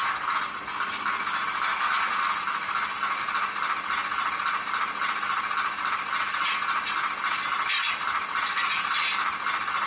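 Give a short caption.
ESU LokSound micro decoder's diesel engine sound played through a tiny 13 mm speaker in a Bachmann 45-tonner model locomotive.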